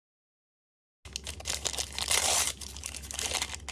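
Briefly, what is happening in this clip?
Plastic blind-bag wrapper crinkling and tearing as it is pulled open by hand, in two bursts with silence between.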